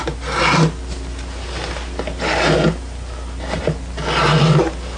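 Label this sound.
pencil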